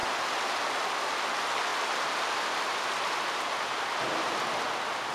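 Heavy rain pouring down in a thunderstorm downpour, a steady hiss that does not let up.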